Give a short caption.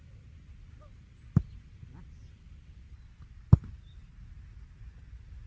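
A football being struck and saved: sharp single thuds.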